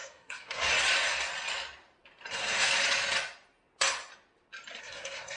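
Steel floor jack being wheeled across a garage floor, its casters rattling in three pushes, with a sharp knock about four seconds in as a wooden block is set down.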